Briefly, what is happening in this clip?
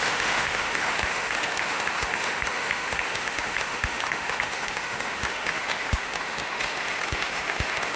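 Audience applauding.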